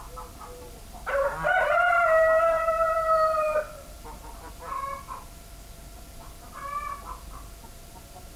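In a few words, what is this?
rooster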